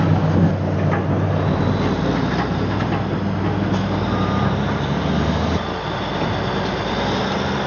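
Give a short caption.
Heavy diesel demolition machinery running steadily, with repeated crashes and knocks of debris as the building is torn down.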